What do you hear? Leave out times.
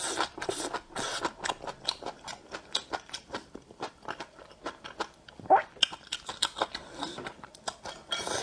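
Close-miked chewing and biting of crisp green vegetable stalks in sticky chili sauce: a quick run of wet crunches and mouth clicks.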